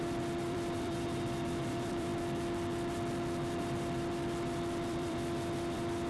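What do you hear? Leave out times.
Steady helicopter cabin noise: an even hiss with a constant mid-pitched whine that does not change.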